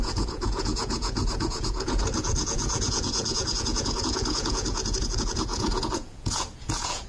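A coin scraping the latex coating off a paper scratchcard in quick back-and-forth strokes. It stops about six and a half seconds in, after two last short strokes.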